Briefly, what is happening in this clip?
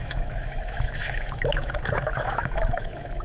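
Pool water splashing and gurgling, picked up by a camera at and under the surface.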